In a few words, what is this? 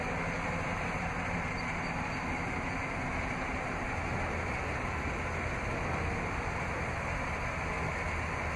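truck engine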